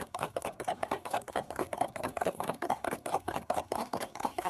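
A steel spoon stirring aloe vera juice fast in a plastic jug, knocking and scraping against its sides in an even, rapid clatter of about eight strokes a second, with the juice sloshing.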